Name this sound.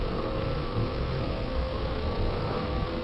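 scooter engine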